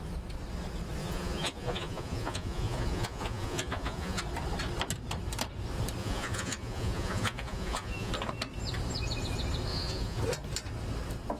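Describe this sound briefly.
Knocks and clatter of a metal charcoal smoker's doors and grates, and of wood chunks being fed into its firebox, over a steady low rumble.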